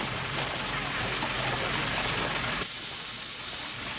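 Liquid gushing from a septic tank vacuum truck's rear discharge outlet and splashing onto a concrete floor, with the truck's engine running underneath. About three seconds in, a sharp high hiss starts and lasts about a second.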